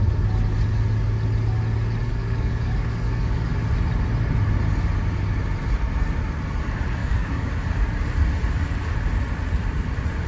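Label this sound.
vehicle engine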